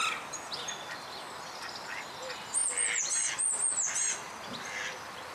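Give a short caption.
Birds calling.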